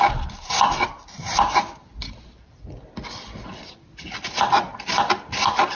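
Kitchen knife chopping a peeled apple into small pieces on a wooden cutting board: three sharp strokes about three-quarters of a second apart, a pause of about two seconds, then quicker strokes about two a second.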